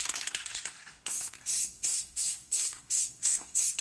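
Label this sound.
spray can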